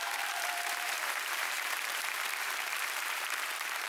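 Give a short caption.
Congregation applauding.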